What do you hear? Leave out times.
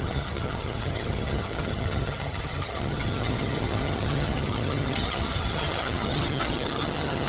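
New York City Subway 7 train pulling in on the adjacent elevated track, its wheels clattering over the rail joints.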